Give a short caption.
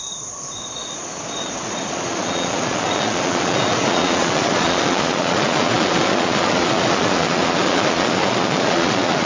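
Forest insects calling.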